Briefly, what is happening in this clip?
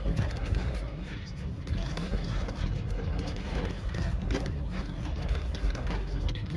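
Off-road vehicle driving along a rough dirt trail, heard from inside the cab: a steady engine and tyre rumble with scattered knocks and rattles from the bumps.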